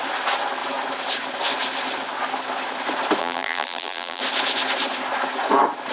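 Hands kneading soft pastry dough on a floured worktop, making a soft rubbing. From about three and a half seconds in, a rolling pin rolls the dough out in quick repeated strokes that are a little louder.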